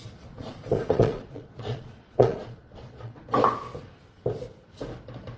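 Wooden rolling pin pressed and rolled over the wires of a pasta chitarra, cutting a thick sheet of dough into tonnarelli. It comes as short strokes about a second apart.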